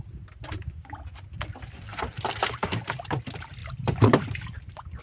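Irregular knocks and clatter on a wooden outrigger canoe as a fisherman stands on the slatted deck hauling in a handline, with a louder knock about three and a half seconds in.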